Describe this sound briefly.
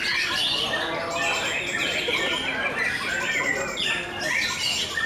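Many white-rumped shamas (murai batu) singing at once: a dense, loud mix of overlapping rising and falling whistles and fast trills.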